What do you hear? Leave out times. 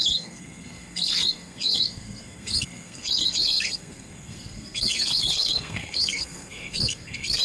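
Whistling ducks calling.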